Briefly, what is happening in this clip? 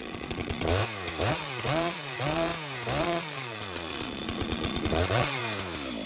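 Stihl MS 462 C two-stroke chainsaw being started.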